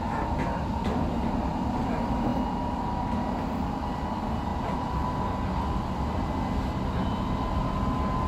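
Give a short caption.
Mitsubishi IGBT-VVVF inverter and 6-pole induction traction motors of an Odakyu 3000-series motor car whining as the train accelerates, one tone rising slowly in pitch with the speed, over the rumble and clickety-clack of the wheels on the rails, heard from inside the car.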